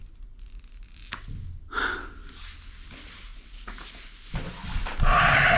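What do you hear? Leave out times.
Handling sounds of a new iPhone being unwrapped: soft knocks, clicks and plastic rustles as its protective screen film comes off.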